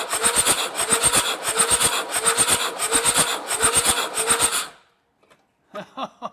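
Starter motor cranking a Mercedes-Benz five-cylinder turbo diesel for about five seconds with a rhythmic pulse, then stopping abruptly. The engine is dragging a little, like something is scraping inside it, while cylinder three, the one under test, gives a low compression reading (240 psi).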